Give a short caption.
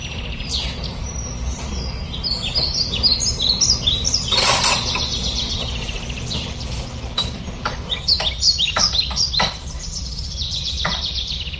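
A metal spoon stirring a thick yogurt raita in a stainless steel bowl, with a few sharp clinks as it knocks against the bowl.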